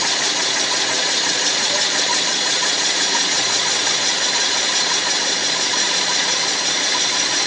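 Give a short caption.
Metal lathe turning a PTFE (Teflon) cylinder, the cutting tool making a steady scraping noise along the plastic over the hum of the spinning chuck and spindle.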